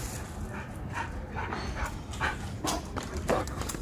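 A dog panting close by, short breaths coming about twice a second.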